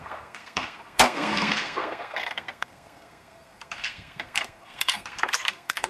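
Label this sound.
rifle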